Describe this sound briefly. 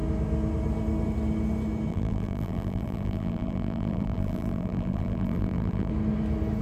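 Cabin noise inside a 2014 Temsa Safari HD coach on the move: a steady engine drone over low road and tyre rumble.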